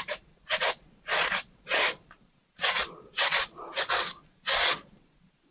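Raw peeled potato rasped by hand against a grater, a series of short scraping strokes about one every half second, stopping about five seconds in.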